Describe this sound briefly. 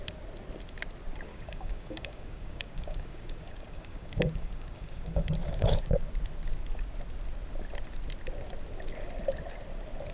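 Underwater sound picked up by a GoPro in its waterproof housing while snorkeling over a coral reef.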